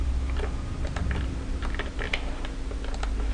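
Computer keyboard typing: irregular, quick key clicks, over a steady low hum.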